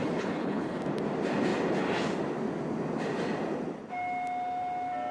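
A loud, steady rushing rumble that gives way about four seconds in to several steady tones held together, with a quieter hum beneath.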